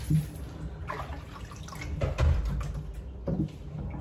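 Water sloshing and splashing in a kitchen sink as raw chicken is washed by hand, with a few short knocks and splashes, the loudest about two and a half seconds in.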